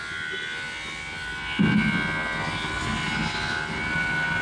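Overhead electric fan running: a steady drone with several high steady tones. A single dull thump comes about two seconds in.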